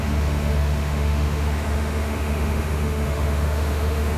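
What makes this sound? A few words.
excavator engine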